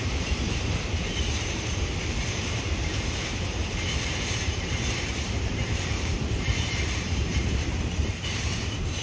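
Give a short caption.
Taiwan Railway electric passenger train running past on a concrete viaduct.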